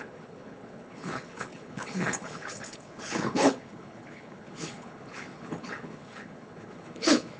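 A dog rolling and wriggling on its back on a bed, making a series of short, irregular noisy breaths and grunts over the rustle of the bedding. The sounds come thickest in the first half, and the loudest single one is about seven seconds in.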